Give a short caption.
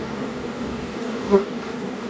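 Honey bees buzzing around open hives in a steady hum.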